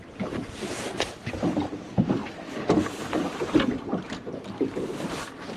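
Irregular knocks and clunks of handling and gear on a small fishing boat, over wind and water noise. Just before the end a high, steady beep starts.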